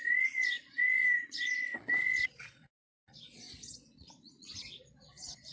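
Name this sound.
whistle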